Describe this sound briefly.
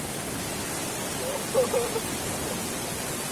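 Stream rushing over rocks in white-water rapids: a steady rush of water.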